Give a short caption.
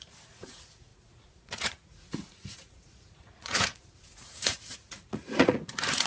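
Plastic zip-top bag crinkling and rustling in short bursts as chicken legs are put into it.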